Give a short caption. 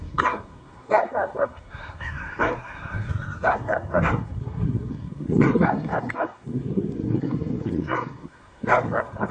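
A flock of white domestic turkeys calling, with short clucks and yelps throughout.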